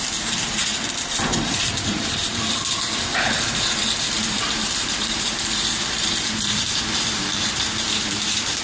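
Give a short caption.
Arc welding on a steel tank seam: a steady crackling sizzle from the welding arc, with a faint low hum underneath.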